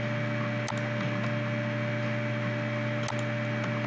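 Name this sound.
computer mouse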